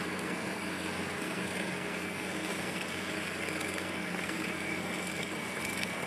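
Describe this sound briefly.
Massey Ferguson 8460 tractor's six-cylinder diesel engine running steadily under load while pulling a manure spreader as it spreads muck, with a thin high whine over the engine.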